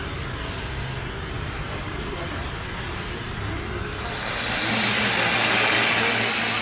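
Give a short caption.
A motor, most likely the pump feeding the hose, runs with a steady hum under the hiss of disinfectant spraying from hose lances.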